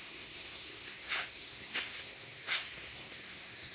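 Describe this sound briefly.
Night-time chorus of crickets and other insects: steady, high-pitched trilling in several layers.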